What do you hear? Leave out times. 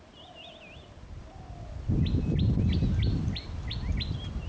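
Birds chirping and calling, with quick runs of short repeated notes, over the open-air background.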